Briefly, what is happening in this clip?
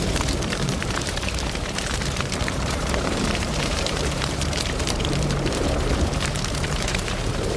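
Wood fire burning fast, a dense crackle over a low rushing of flames.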